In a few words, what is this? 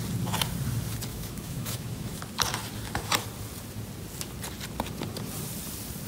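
slime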